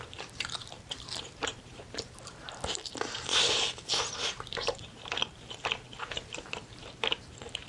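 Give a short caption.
Close-miked eating of spicy braised chicken: biting meat off a piece and chewing, heard as many short clicks and smacks in irregular clusters.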